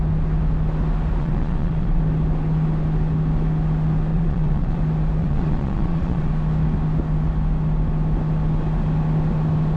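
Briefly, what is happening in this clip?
Scania G500 truck engine droning steadily at constant revs, held in gear on a long downhill descent without foot brakes, heard from inside the cab.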